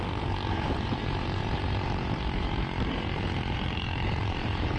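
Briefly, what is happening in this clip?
Honda Click 125i scooter's single-cylinder engine running steadily while riding, its pitch drifting slowly up and down, with wind rush over the helmet-mounted camera.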